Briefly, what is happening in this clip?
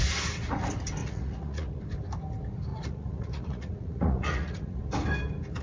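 Balsa wing parts being handled and pressed into place: a few sharp light clicks and taps.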